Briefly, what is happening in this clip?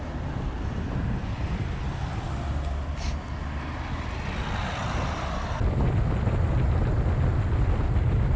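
Wind rushing over the microphone of a bicycle-mounted camera while riding on a road.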